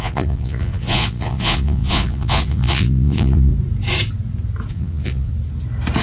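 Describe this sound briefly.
Paper card being trimmed along the edge of a clear acrylic ruler.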